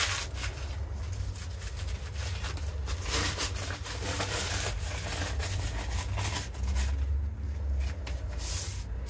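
Crumpled plastic snack bag crinkling and rubbing as it is pressed and smoothed flat over a painted board by gloved hands, in irregular scratchy strokes.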